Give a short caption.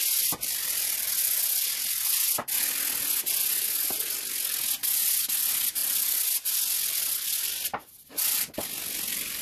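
Sandpaper rubbed by hand along a charred wooden axe handle.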